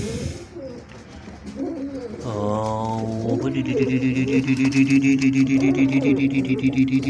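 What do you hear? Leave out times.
Fantail pigeon cooing.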